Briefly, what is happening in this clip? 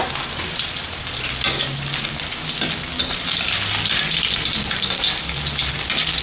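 Thai fish cakes deep-frying in hot oil in a wok, the oil sizzling and crackling with many small pops.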